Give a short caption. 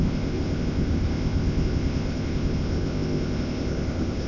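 Boeing 737-800's CFM56-7B jet engines running at low thrust while taxiing, heard from inside the cabin: a steady rumble with a constant low hum.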